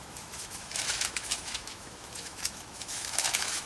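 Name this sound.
paper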